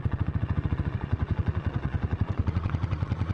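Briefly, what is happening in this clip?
Rusi Classic 250 motorcycle engine, fitted with a Maikuni 26 mm flat-slide carburetor, running cold at idle while the carburetor is tuned, with several brief blips of the throttle.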